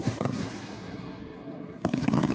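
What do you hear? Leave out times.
Aerial fireworks shells bursting in rapid, overlapping volleys of bangs.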